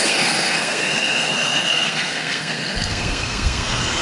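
Two Team Associated DR10 RC drag cars with 7-turn modified electric motors at full speed: a high, steady motor whine that slowly fades as they race away. Near the end a louder rush of noise as a car passes close by.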